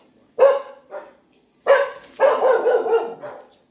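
Australian shepherd barking in alert, a run of about six barks with a quick cluster of them in the middle.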